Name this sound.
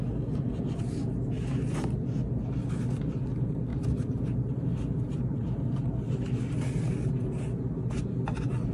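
needle and yarn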